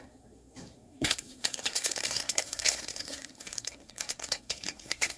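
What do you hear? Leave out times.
A crinkly plastic toy wrapper being handled and torn open by hand. A few faint taps come first.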